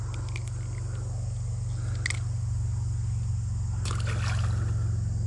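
Steady low rumble growing slightly louder under a constant high insect chorus; a sharp click a little over one and a half seconds in, then a brief splashy clatter about three and a half seconds in as a small bass is let go into the creek.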